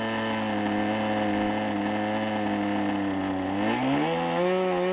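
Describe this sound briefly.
O.S. 46 LA two-stroke glow model aircraft engine running at high speed.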